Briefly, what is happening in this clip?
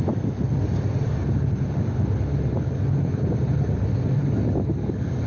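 Steady low rumble of a river tour boat's engine under way, with wind buffeting the microphone and faint voices of passengers.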